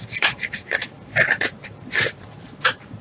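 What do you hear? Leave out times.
A trading card being slid into a clear rigid plastic holder.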